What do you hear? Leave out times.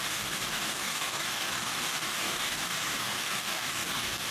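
Waterfall pouring down a rock face: a steady, unbroken rush of falling water with a strong hiss.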